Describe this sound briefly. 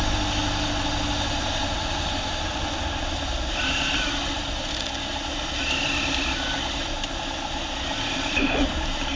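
Single-engine Cessna's piston engine and propeller running steadily on final approach, the low engine note fading and the overall sound easing off as power comes back for the landing.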